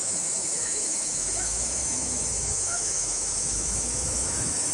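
A steady, high-pitched chorus of summer insects that does not change, with a faint low rumble underneath.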